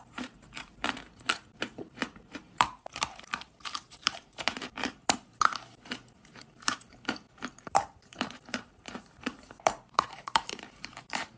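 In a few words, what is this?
chalk chewing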